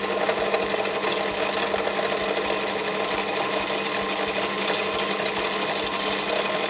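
Benchtop pillar drill running with a steady motor hum while its bit is fed down to drill holes out to 6 mm.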